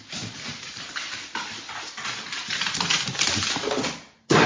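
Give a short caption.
A dog's paws and claws clattering down hardwood stairs in quick, irregular steps.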